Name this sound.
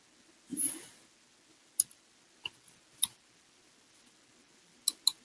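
computer mouse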